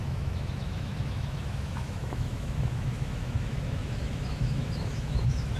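Outdoor park ambience: a steady low rumble with faint bird chirps in the second half.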